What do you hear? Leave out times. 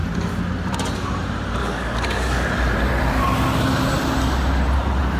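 Truck engine sound running steadily with a low rumble, laid over toy trucks that have no engine of their own.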